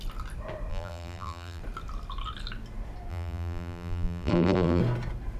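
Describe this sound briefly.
Glass bottles and a drinking glass clinking as a drink is poured into the glass.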